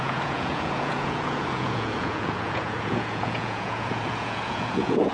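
Steady low engine hum of road vehicles, with traffic noise around it; the hum drops a little in pitch about one and a half seconds in. Wind buffets the microphone from near the end.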